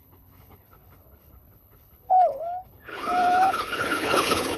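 Electric RC truck accelerating on loose dirt, starting a little past halfway through: a motor whine over the hiss and patter of spinning tyres throwing grit. Just before it comes one short, loud yelp.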